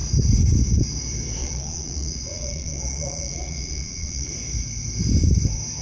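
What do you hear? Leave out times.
Steady high-pitched chirring of crickets, with a few dull knocks and bumps.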